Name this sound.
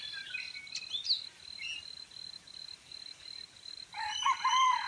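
rooster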